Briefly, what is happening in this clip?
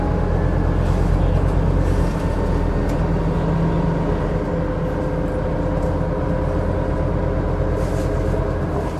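Scania Citywide city bus running, its diesel engine and drivetrain heard from inside the passenger cabin as a steady low drone with a faint whine.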